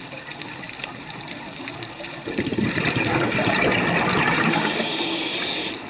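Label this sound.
scuba bubbles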